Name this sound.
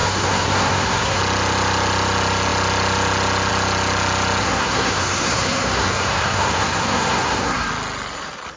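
model engine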